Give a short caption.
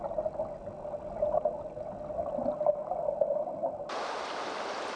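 Flowing stream water heard underwater: a muffled, gurgling wash with a steady midrange hum.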